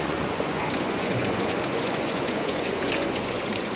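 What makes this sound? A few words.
drainpipe water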